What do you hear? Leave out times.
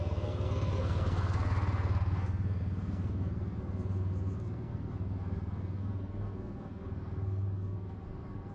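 Small truck with an aerial work platform driving slowly up and past.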